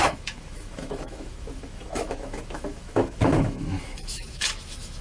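A few soft, irregularly spaced knocks and rustles from objects being handled, with two slightly louder knocks about three and a half seconds in.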